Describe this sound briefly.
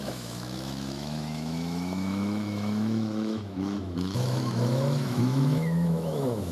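Engines of home-built off-road buggies revving hard as they power through mud, the pitch climbing and dropping again and again.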